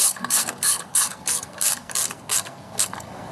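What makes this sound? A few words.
ratchet wrench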